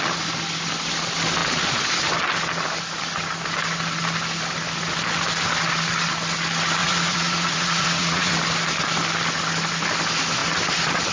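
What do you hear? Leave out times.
Suzuki 200 outboard motor running at speed on a small open boat: a steady hum under the rush of wind and water from the wake.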